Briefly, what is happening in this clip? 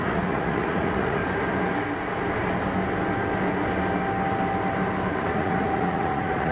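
Kintetsu 6200-series electric commuter train running, heard from on board: a steady rumble of wheels on rail and running-gear noise with faint drifting tones.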